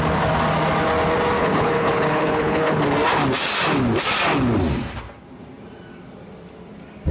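Ford Cosworth DFV 3-litre V8 racing engine idling, then blipped twice, each rev rising and falling sharply. About five seconds in the engine sound stops abruptly, and a single sharp knock follows near the end.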